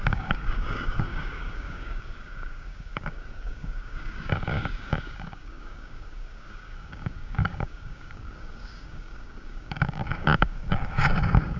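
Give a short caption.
Ski or snowboard edges scraping and swishing over packed snow in irregular runs, turn after turn, with a steady low wind rumble on the microphone.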